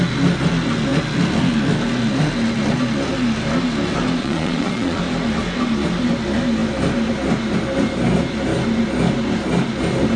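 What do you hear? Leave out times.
1987 Kawasaki X2 jet ski's two-stroke twin engine running steadily out of the water, test-run after its exhaust manifold nuts were tightened to stop leaks.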